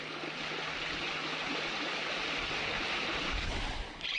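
Steady rushing of water that slowly grows louder, with a few low thumps about three and a half seconds in. Near the end a high, wavering squeal starts up.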